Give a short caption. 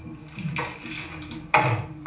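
Crime-drama soundtrack playing on a television: a plastic bag and small objects rustling and clinking as they are handled on a table, over a low repeating pulse.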